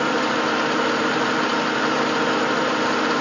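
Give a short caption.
1956 Herbert No. 4 capstan lathe running, a steady mechanical hum with a whine of several fixed tones.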